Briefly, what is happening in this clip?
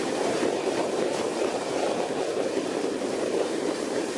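Steady rushing noise of a fishing boat under way in rough sea: water churning and spraying along the hull, with the boat's running noise under it.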